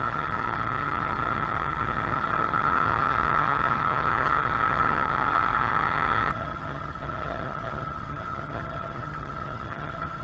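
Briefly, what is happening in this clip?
Riding noise from a camera on a moving bicycle: wind and tyre rush with a steady whine.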